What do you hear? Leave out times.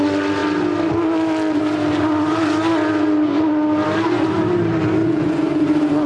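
Porsche 911 GT3 Cup race cars' flat-six engines running at racing speed around the circuit, several at once. The pitch rises and drops again and again as they work through the gears.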